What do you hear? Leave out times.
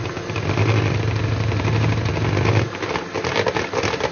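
Electric hand mixer running steadily, its twin wire beaters whipping thick apple puree in a bowl, with many small clicks and rattles as the beaters knock against the bowl.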